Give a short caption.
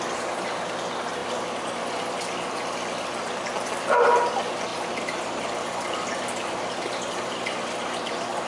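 Steady trickling and dripping of water in a small aquarium.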